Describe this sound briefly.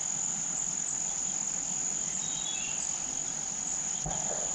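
Insects chirring in a steady high-pitched drone.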